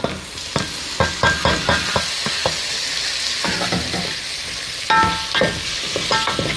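Chopped tomatoes sizzling as they fry with meat in a metal cooking pot, with a utensil stirring and knocking against the pot. Some of the knocks ring briefly off the metal.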